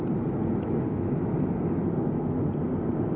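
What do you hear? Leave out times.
Steady cabin noise of a Boeing 787-9 airliner in flight: an even rush of engine and airflow noise heard from inside the cabin.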